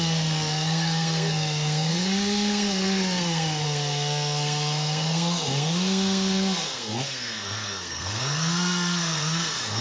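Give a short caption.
Two-stroke Stihl chainsaw cutting into a wood log during carving, its engine revving up and down with the throttle.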